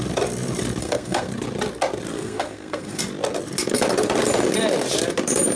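Two Beyblade Burst spinning tops whirring in a clear plastic BeyStadium, with repeated sharp clicks at irregular intervals as they strike each other and the stadium wall.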